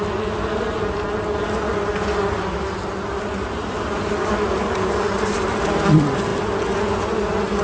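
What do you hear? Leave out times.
Many honeybees flying at a hive entrance, their wingbeats blending into a steady buzzing hum.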